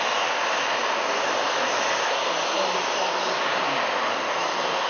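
Steady, loud hiss of steam, typical of a steam locomotive standing at the platform and blowing off steam.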